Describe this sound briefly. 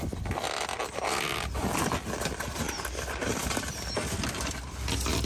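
An old convertible soft top being handled and pulled, its fabric and plastic window rustling and scraping in short irregular strokes, over a steady low rumble.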